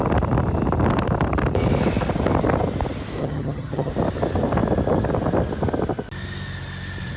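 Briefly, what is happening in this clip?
BMW K75 motorcycle's three-cylinder engine running at low road speed.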